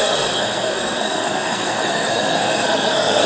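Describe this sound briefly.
Bissell 3-in-1 stick vacuum running with a steady whine and rush of air, pushed back and forth over a shag rug as it sucks up Cheerios; the level swells and dips slightly with the strokes.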